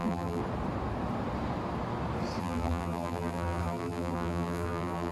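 Steady outdoor background noise like distant traffic, with one sharp click near the end.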